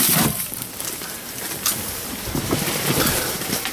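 Protective bubble wrap and plastic sheeting crinkling under a hand, loudest in the first half second, then quieter rustling with a few small clicks.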